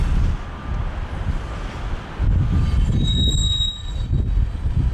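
Freight train cars rolling past with a steady low rumble over the rails. A brief wheel squeal comes right at the start, and a longer high wheel squeal about three seconds in lasts roughly a second.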